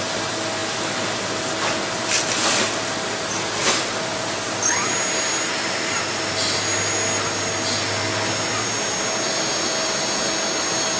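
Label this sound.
CNC lathe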